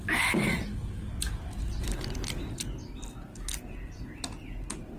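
Cooked crayfish shells being cracked and peeled by hand: scattered sharp clicks and crackles. About half a second in, a short loud breathy vocal sound falls in pitch.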